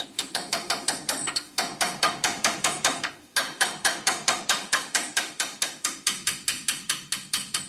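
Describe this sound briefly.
Ratchet wrench clicking in rapid, even strokes as it unscrews the 10 mm hex drain plug of a front differential, with two brief pauses.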